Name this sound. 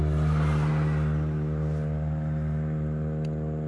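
motor vehicle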